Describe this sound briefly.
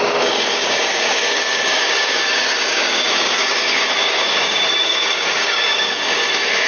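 Small Delta bandsaw running and cutting through plywood: a steady motor whine under the hiss of the blade in the wood.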